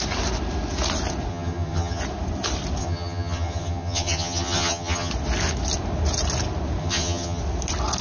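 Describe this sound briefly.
Footsteps squelching and crackling in thick mud, heard as irregular short clicks over a low rumble on the microphone.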